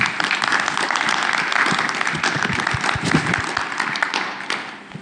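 Audience applause: many hands clapping in a dense, even spread of claps that fades away near the end.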